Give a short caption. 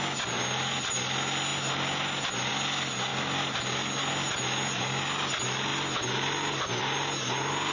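Turbocharged Cummins diesel in a Mustang held at high revs during a burnout, with a steady high turbo whistle over the engine.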